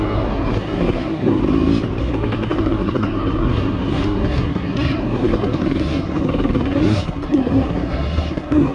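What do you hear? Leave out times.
Off-road motorcycle engine being ridden along a trail, its pitch rising and falling over and over as the throttle is worked and gears change. Occasional sharp knocks and clatter cut through it.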